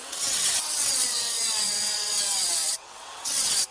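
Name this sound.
angle grinder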